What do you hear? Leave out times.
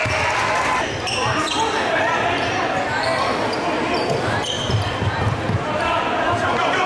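Live court sound of a basketball game in a gym: a basketball dribbled on the hardwood floor, short sneaker squeaks, and spectators talking, echoing in the large hall.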